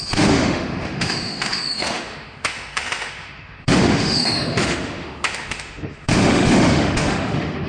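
Fireworks going off on open ground: three loud blasts, each fading slowly, with sharper cracks in between and several short falling whistles.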